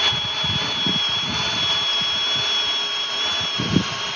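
Milwaukee M18 FUEL hammer drill running at high speed in plain drill mode, hammer mechanism off, boring a quarter-inch multi-purpose bit down into concrete. It gives a steady high motor whine over irregular low knocks and grinding from the bit in the concrete.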